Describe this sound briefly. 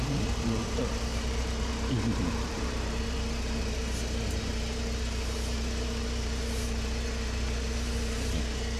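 Tow truck's engine idling steadily, a constant low rumble with a steady hum over it.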